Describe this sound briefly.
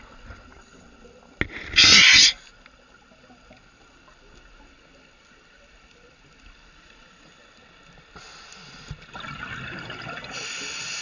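Lemon shark biting and mouthing an underwater camera housing.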